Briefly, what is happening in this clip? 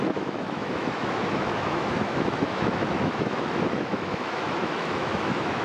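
Choppy, wind-driven lake waves breaking and washing along a beach in a steady rushing surf, with wind buffeting the microphone.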